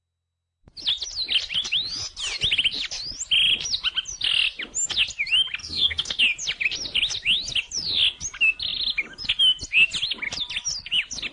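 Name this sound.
canary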